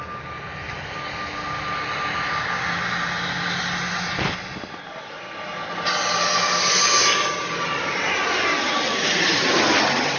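Jet airliner flying low overhead on approach: the engines' rushing noise with a high steady whine grows louder and peaks as it passes about nine and a half seconds in, then the whine drops in pitch as it goes by. A brief sharp knock is heard about four and a half seconds in.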